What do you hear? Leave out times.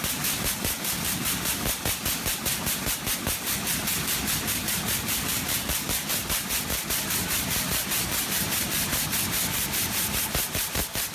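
Jacquard air-jet loom running at speed, heard faintly.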